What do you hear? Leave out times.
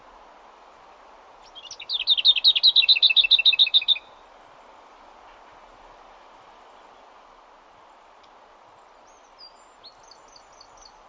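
Lesser whitethroat singing.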